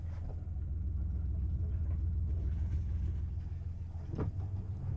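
Sailboat's inboard engine running steadily at slow speed while manoeuvring in harbour, a continuous low rumble.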